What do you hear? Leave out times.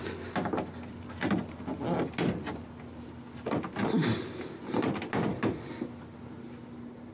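Hand tools and bumper parts being handled.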